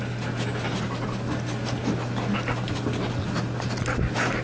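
German Shepherd puppy panting rapidly and close up, with two louder thumps near the end as it presses against the camera.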